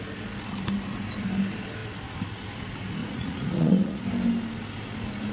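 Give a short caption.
Steady background noise of motor vehicles running, with a few light clicks as the circuit boards are handled.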